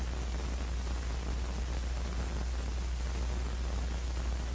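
Steady hiss and low hum of an old film soundtrack, with no other sound.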